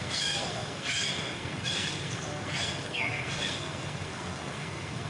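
A series of short, high-pitched animal calls, about one a second, with a longer falling call about two and a half seconds in.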